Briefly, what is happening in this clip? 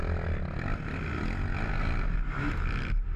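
Can-Am DS450 race quad's single-cylinder four-stroke engine running hard at racing speed, heard from the rider's helmet, with scattered sharp clicks as dirt and small stones strike it.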